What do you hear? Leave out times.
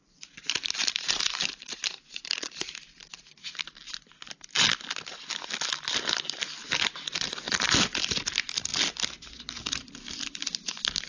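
A 2020 Diamond Kings baseball card pack being torn open.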